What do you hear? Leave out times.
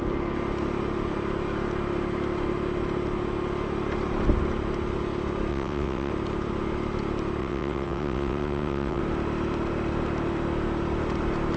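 Scooter motor running steadily at a slow cruise.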